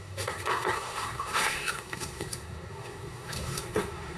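Hands handling unboxed vape parts and packaging: a few light clicks and knocks of small hard pieces in the first second, a short crinkle of packaging, then a single sharp click about four seconds in.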